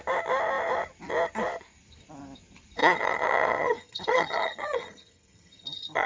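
Young puppy yapping at a hand in short bursts, about five times.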